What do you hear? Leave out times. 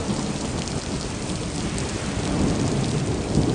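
Steady rainfall with thunder rumbling again and again over it.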